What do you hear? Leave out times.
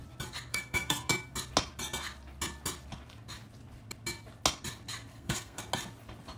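Irregular light clinks and knocks of kitchen dishes and utensils, many small strikes in quick, uneven succession, over a faint low hum.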